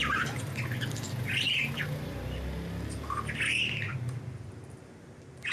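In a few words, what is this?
budgie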